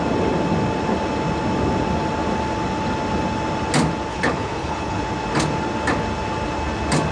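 Machinery running with a steady low rumble and a faint steady tone. From about halfway through, sharp clicks come in pairs about half a second apart, with each pair roughly a second and a half after the last.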